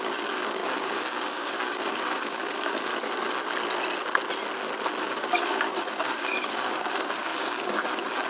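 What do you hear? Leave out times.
Small boat motor running steadily with a high, buzzing drone that sounds like a fly.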